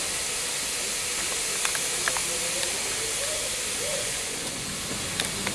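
Steady hiss of steam, with a few faint clicks.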